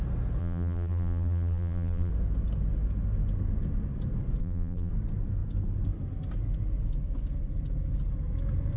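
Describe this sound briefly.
Engine and road noise inside the cabin of a 1998 Suzuki Swift III on the move.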